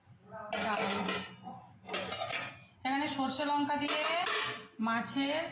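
Stainless steel bowls and lids clattering and scraping against one another on a stone counter as they are moved and uncovered. The sound comes in several bursts with a ringing metallic tone, the longest from about two and a half to four and a half seconds in.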